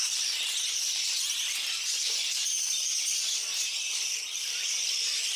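A flock of budgerigars chattering and chirping without a break, a dense high twittering.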